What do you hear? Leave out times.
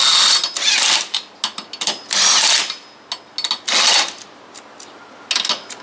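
Cordless impact wrench running on a truck wheel's lug nuts.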